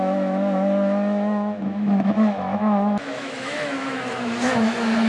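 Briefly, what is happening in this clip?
Renault Clio hillclimb race cars at full throttle, their four-cylinder engines revving high with brief dips in pitch at each gearshift.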